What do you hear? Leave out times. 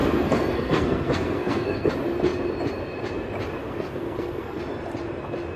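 Freight cars of a long CN manifest train rolling past with a rumbling clatter of wheels over the rails and long wheel squeals.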